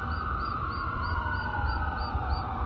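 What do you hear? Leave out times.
A wailing siren.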